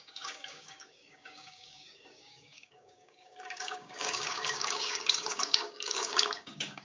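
Refined cooking oil poured in a thin stream into a non-stick frying pan, trickling and splashing into the oil already pooled there. The pour grows louder about halfway through and stops shortly before the end.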